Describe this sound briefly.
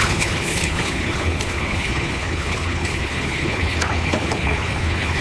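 Steady low rumble of outdoor vehicle noise, with a few faint scattered clicks.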